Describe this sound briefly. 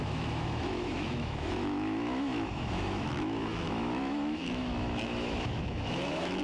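KTM 350 SX-F's single-cylinder four-stroke engine revving hard and dropping back over and over as the motocross bike is ridden around the track, with the pitch rising under throttle and falling at each shift or corner. It is heard loud and close from the rider's helmet camera.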